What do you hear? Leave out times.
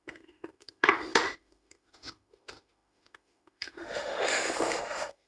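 Close-miked eating of roasted beef bone marrow: chewing and lip smacking in many short, sharp clicks.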